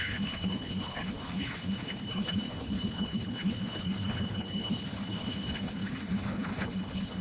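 Pressure washer running, its pump and motor giving a steady, fast-pulsing hum, with the hiss of the water spray and a thin, steady high whine over it.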